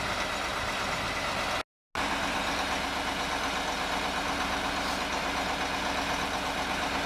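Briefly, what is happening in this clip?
Kamaz 43118 truck's diesel engine idling steadily while it drives the hydraulics of its knuckle-boom crane.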